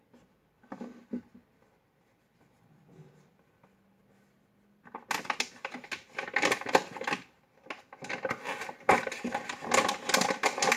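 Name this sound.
plastic bag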